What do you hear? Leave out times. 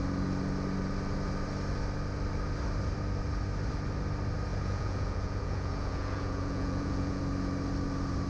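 BMW R1150 GS's flat-twin boxer engine running at a steady cruise under wind and road noise.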